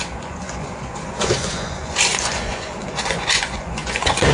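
A few light, scattered clicks and scrapes of a stack of Pokémon trading cards being handled and slid into a cardboard deck box.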